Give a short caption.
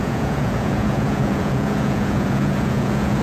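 MTR M-train electric multiple unit pulling away from a platform.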